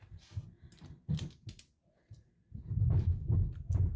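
Small plastic building-block pieces clicking and rattling as they are picked up and snapped together by hand. In the second half comes a quick run of dull thumps, about three a second, as the pieces are pressed down hard onto the assembly.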